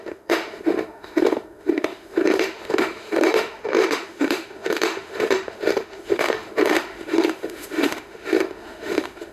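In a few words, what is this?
chalk chewing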